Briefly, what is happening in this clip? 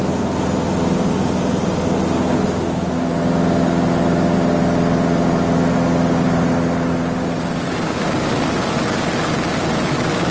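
Cessna's piston engine and propeller running steadily during the takeoff and climb-out, heard from inside the cabin.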